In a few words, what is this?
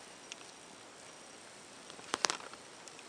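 pet handling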